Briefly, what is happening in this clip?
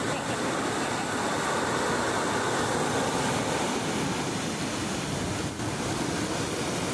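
Heavy rain pouring down steadily, splashing on concrete, with runoff streaming off a corrugated metal sheet.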